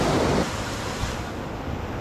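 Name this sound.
wind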